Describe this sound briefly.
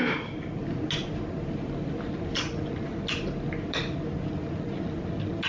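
Close-up chewing: wet mouth clicks and lip smacks at irregular intervals over a faint steady hum.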